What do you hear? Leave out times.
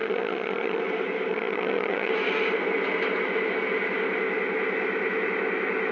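Lionel Legacy F7 model diesel locomotives, the A and B units of a Louisville & Nashville set, running along the track with a steady mechanical running sound.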